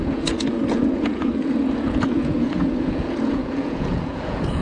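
Wind rumbling on the microphone and the rattle of a mountain bike being ridden over a rough track, with a few light clicks about half a second in.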